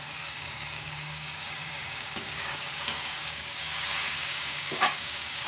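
Chopped vegetables sizzling in a metal kadhai as soy sauce is added, then stirred with a perforated metal spatula. The sizzle grows louder about three and a half seconds in when the stirring starts, with a sharp knock of the spatula against the pan shortly before the end.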